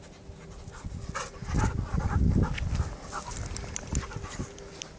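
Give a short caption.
A husky panting close by after a run.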